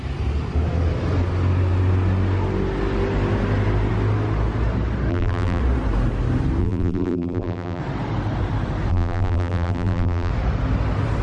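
Street traffic: a motor vehicle's engine running close by, a steady low hum under a wash of road noise. It cuts off suddenly near the end.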